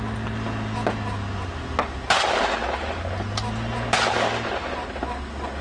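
Over-and-under shotgun fired twice, about two seconds apart, each loud shot trailing off in an echo: a pair of shots at clay targets. A couple of fainter sharp cracks come before them.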